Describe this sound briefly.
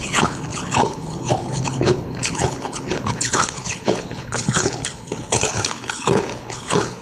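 Close-up biting and crunching of a block of carbonated ice, white and brittle with trapped bubbles.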